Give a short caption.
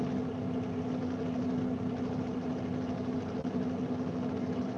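Steady low hum with a faint hiss, background noise from an open microphone on a video call.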